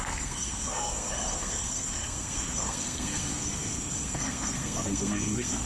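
Crickets chirring, a steady unbroken high trill.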